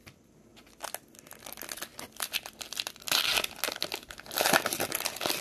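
Foil wrapper of a 2018 Panini Score football card pack being torn open and crinkled by hand. The crackling starts about half a second in, gets louder in two stretches, and dies away near the end.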